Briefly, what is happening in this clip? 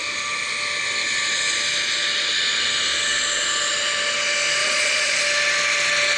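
Steady hiss of skis gliding over snow, slowly growing louder, with a faint steady high-pitched whine on top.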